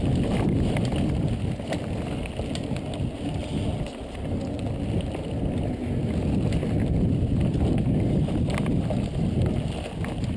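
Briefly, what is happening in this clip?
Mountain bike being ridden on a dirt trail: wind rumbling on the microphone and tyres rolling, with scattered clicks and rattles from the bike.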